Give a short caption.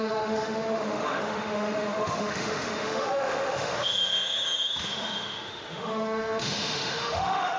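Indoor volleyball match: a ball bouncing on the hall floor while spectators' voices carry on throughout.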